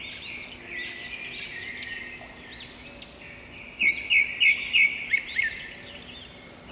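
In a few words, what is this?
bird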